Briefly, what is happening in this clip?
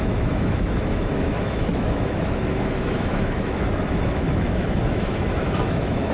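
Passenger train running along the line, heard from a carriage window: a steady, loud rumble of wheels and carriages with a few faint clicks.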